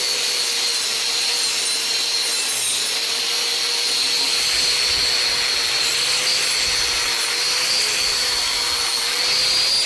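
4-inch angle grinder with a wire brush running steadily at full speed, scrubbing caked grass and rust off a steel lawn mower blade: a steady high whine over a harsh scratchy rasp, beginning to wind down at the very end.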